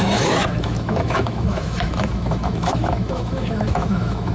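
Sliding paper trimmer's blade run along its rail, cutting through a sheet of card in one swish of about half a second. Then light clicks, taps and rustles of the cut paper being handled, with one sharper click about three and a half seconds in.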